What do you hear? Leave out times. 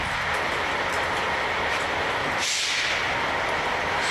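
Steady drone of idling semi-truck diesel engines with a faint steady whine.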